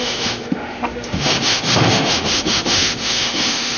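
A cloth wiped briskly back and forth across a plastic folding tabletop by a gloved hand, a run of rapid rubbing strokes with a short pause about a second in.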